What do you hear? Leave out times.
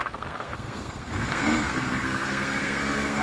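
Motorcycle engine.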